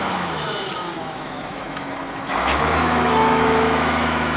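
A large truck's engine running, such as a recycling collection lorry. A sudden sharp sound comes about two and a half seconds in, after which the engine note settles lower and steadier, fading out near the end.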